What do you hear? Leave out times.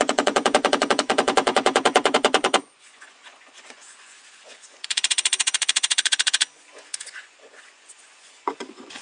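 Restored 1960s Black & Decker D520 electric drill switched on and run in three short bursts.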